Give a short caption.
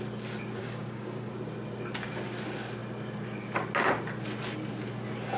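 Wooden beehive box being handled and turned over: a few faint scrapes.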